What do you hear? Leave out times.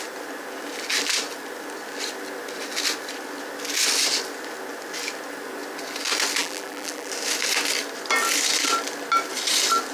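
Knife cutting an onion on a cutting board.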